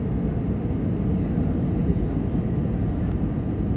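Cabin noise inside an Airbus A320 on final approach: the engines and the airflow past the fuselage make a steady low rumble with a hiss above it.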